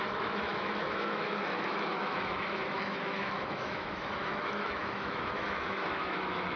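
Formula Vee race car's air-cooled Volkswagen flat-four engine running steadily under a loud, even rush of wind and road noise.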